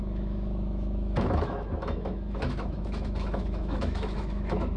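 Steady engine drone on the boat, with irregular knocks and clatter, the loudest about a second in, from an arrowed carp being handled in a plastic bucket.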